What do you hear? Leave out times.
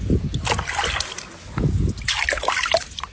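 Water splashing and sloshing in three bursts as a jaguar moves in a pool, the water churning around its chest and front legs.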